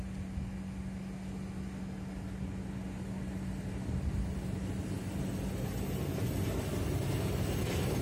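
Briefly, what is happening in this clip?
A ČD Cargo class 230 electric locomotive hauling a freight train approaches.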